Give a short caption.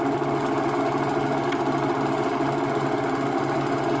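Cine film projector running: a steady, fast mechanical clatter from the film-advance mechanism.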